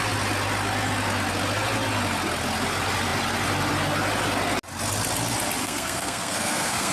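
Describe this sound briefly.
Sonalika DI 750 tractor's diesel engine running under heavy load as it hauls a loaded soil trolley, its pitch shifting up and down as it manoeuvres.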